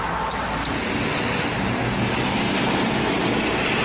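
Road traffic passing outside a parked car, heard from inside the cabin as a low rumble that swells a little partway through as a vehicle goes by. Faint, evenly spaced ticks of the hazard-light flasher relay are heard near the start.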